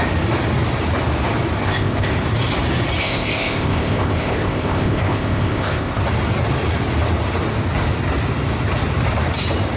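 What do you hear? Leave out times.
Green-and-orange-striped JR East commuter electric train moving along a station platform: a steady low rumble of steel wheels on the rails with clickety-clack, and a few brief high wheel squeals.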